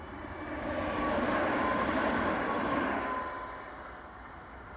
Soundscapes > Urban
The sound of a passing tram recorded on a phone in Tampere